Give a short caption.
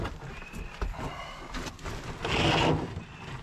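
Handling and movement noise: rustling and scraping as the camera and clothing brush against a plastic sheet and rock while someone moves through a cramped mine tunnel.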